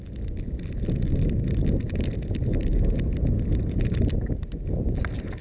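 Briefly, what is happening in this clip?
Gusty wind buffeting the microphone.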